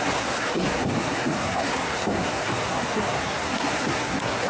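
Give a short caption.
Water splashing and sloshing against the side of a small boat as a hooked sturgeon is held alongside, a steady wash of water noise with a few brief knocks.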